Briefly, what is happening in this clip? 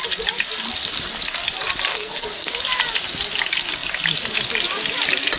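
Vegetable slices frying in hot oil in a metal pan over a wood fire: a steady crackling sizzle, with occasional knocks and scrapes of a metal ladle turning them in the pan.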